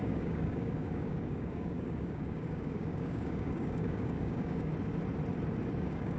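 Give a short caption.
Steady cabin noise of an airliner in cruise: a low rumble of jet engines and airflow.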